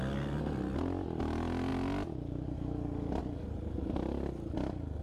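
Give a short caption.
Sport quad engine running hard along a bumpy dirt trail, its pitch rising and falling with throttle and gear changes.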